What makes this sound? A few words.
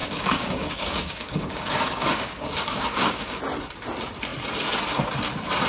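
wrapping paper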